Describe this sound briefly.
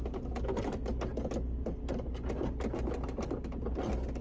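Small plastic clicks and rattles of a car's cigarette lighter being worked at in its dashboard socket.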